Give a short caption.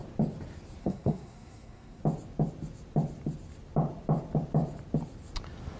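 Marker writing on a whiteboard: a string of short, quick pen strokes and taps as words are written out.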